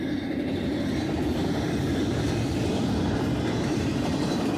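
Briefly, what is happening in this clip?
Intermodal freight train cars rolling past at close range: a steady rumble of steel wheels on the rails, with faint thin high tones over it.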